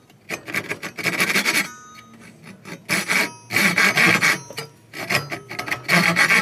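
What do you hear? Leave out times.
Hand saw cutting a block of purpleheart held in a bench vise. A few light knocks come first.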